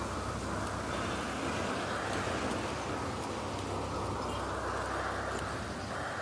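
Steady rumbling run of an odong-odong, a small motorised kiddie train, heard while riding it along a paved path.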